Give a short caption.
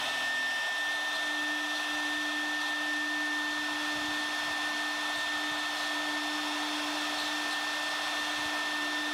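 High-speed spindle of an AP2030 CNC wood router running and cutting into a wood sheet: a steady high whine over a rushing cutting noise.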